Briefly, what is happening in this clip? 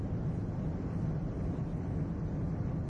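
Steady airplane cabin noise in flight: an even, unbroken rumble of engines and rushing air heard from inside the cabin, strongest low down.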